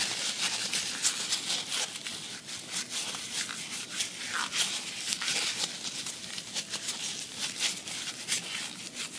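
A paper towel rubbing and twisting inside the bore of a CyberHammer tuning-hammer head, wiping off old residue: a faint, dry rustling scrape made of many short scratchy strokes.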